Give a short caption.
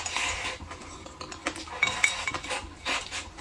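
Close-miked eating: wooden chopsticks clicking and scraping against a ceramic bowl, mixed with chewing of braised pork ribs and green peppers. Frequent sharp clicks throughout, with a few longer, louder stretches of eating noise.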